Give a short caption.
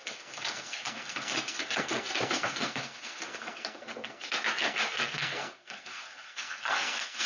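Unpacking a cardboard shipping box by hand: cardboard flaps and tape scraping, with a plastic bag and tissue paper rustling and crinkling as a shoe box is lifted out and its wrapping pulled open. The noise comes in stretches with a couple of short pauses.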